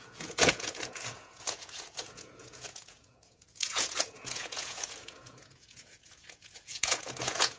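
Plastic wrapping crinkling and tearing as it is pulled off a whetstone, in irregular crackling bursts with a short pause about three seconds in.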